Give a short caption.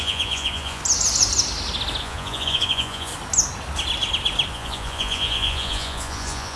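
Steady rain hiss with songbirds chirping over it.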